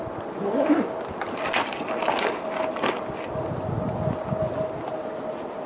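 Gear being handled inside a backpack: rustling with a few knocks and clicks, the sharpest about two seconds in, as a first aid kit is dug out.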